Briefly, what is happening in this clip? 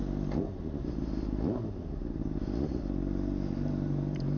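Honda CBR600RR's inline-four engine running through a Yoshimura aftermarket exhaust while being ridden.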